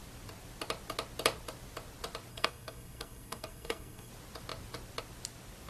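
Irregular light clicks and taps of small metal and plastic parts as an M.2 SSD and its tiny retaining screw are fitted by hand and small screwdriver inside a mini PC's case. Some clicks are sharper than others, over a faint low hum.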